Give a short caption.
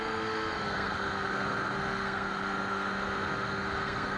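FX61 flying wing's electric motor and propeller droning steadily in flight, picked up by the onboard camera along with rushing air.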